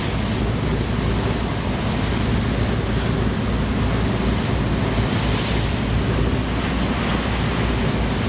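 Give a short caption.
Water rushing and churning in the wake along the hull of a cruise boat under way, with wind buffeting the microphone and a steady low rumble from the boat beneath. The wind hiss swells briefly a few times.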